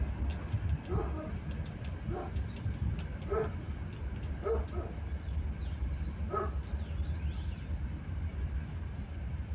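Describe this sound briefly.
Short animal calls, about seven of them at irregular intervals, over a steady low rumble.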